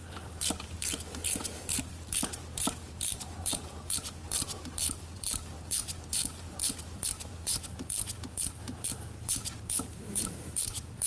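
Ratcheting box-end wrench clicking steadily, about two to three clicks a second, as it backs a glow plug hole reamer out of a diesel cylinder head.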